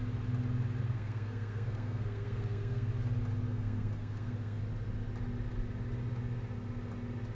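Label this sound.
engine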